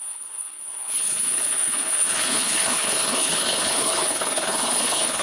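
Cordless impact driver driving a Reisser Cutter screw into a pine board. Its motor whines for about a second, then the impact mechanism starts hammering in a steady rattle as the screw bites and is driven home.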